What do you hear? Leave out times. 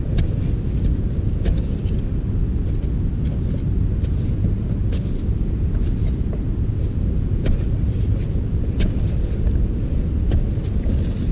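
A digging tool striking into hard termite-nest earth.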